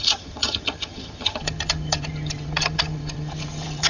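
Irregular sharp metallic clicks from a hand tool tightening the hinge bolts of a gullwing rear window, a few clicks at a time.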